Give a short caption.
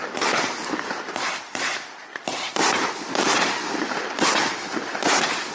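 A 1.4G compound cake of four 25-shot boxes firing.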